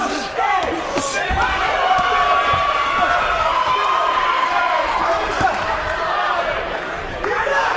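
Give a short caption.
Gloved punches landing in a boxing exchange: a dozen or so sharp smacks at irregular intervals, most of them in the first part. Underneath runs the steady shouting and calling of the ringside crowd.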